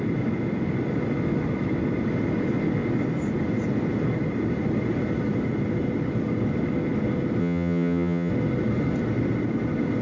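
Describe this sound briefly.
Cabin noise of a Boeing 737-800 on approach, heard from a window seat beside the wing and CFM56-7B engine: a loud, steady rush of air and engine with several steady whining tones held at constant pitch.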